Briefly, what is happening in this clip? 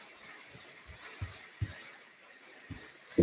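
Quick footsteps of a man doing agility-ladder drills on a carpeted floor.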